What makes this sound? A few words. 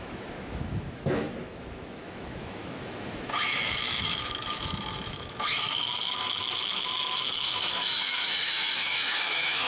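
angle grinder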